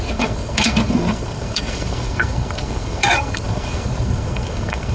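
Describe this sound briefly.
Scattered sharp metal clinks and knocks, some ringing briefly, over a steady low rumble.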